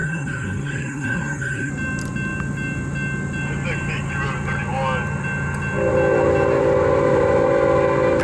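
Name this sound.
train horn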